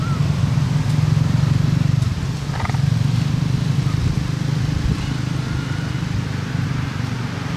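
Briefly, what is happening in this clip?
Steady low engine hum, like a motor vehicle running nearby, with a few faint short chirps over it.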